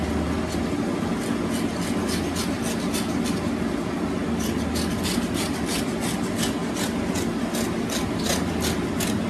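Scissors snipping paper in a faint, irregular run of quick cuts, denser from about one and a half seconds in.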